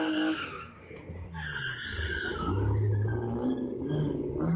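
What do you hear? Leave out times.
Competition car engine being driven hard through a slalom course, revving up and dropping back again and again, with tyre skidding.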